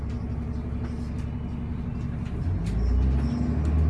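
Engine of a road vehicle heard from inside the cabin, idling steadily and then growing louder as the vehicle pulls away, about two-thirds of the way in.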